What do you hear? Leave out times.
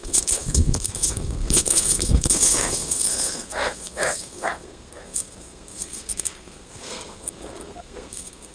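Rustling and scraping handling noise close to the microphone.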